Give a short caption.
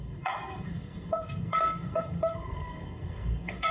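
Cookware clinking.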